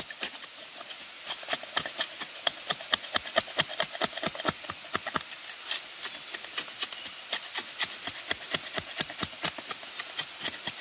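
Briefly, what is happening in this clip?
Wood being sawn by hand in quick, even back-and-forth strokes.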